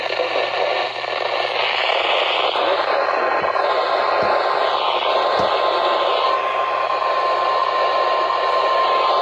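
Weather radio receiving a hissy, static-laden broadcast, with its steady single-pitch alert tone (the 1050 Hz warning alarm) sounding from about three seconds in for some seven seconds and cutting off suddenly near the end. The tone heralds a special marine warning.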